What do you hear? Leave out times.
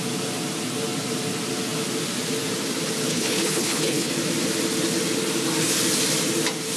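Egg noodles and vegetables sizzling as they are stir-fried in a wok. A metal spatula scrapes and clacks against the wok again and again.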